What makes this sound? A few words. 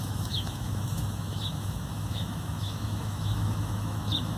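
bird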